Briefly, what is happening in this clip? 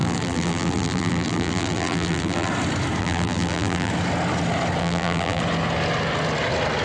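Piston-engine propeller aircraft flying overhead. First comes the steady drone of a twin-engine B-25 Mitchell bomber.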